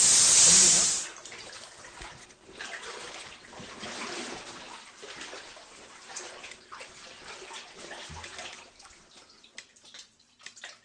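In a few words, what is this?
water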